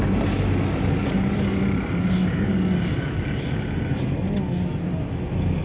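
Steady low rumble of road traffic, with an engine-like hum.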